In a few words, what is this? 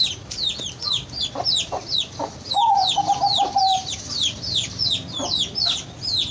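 dove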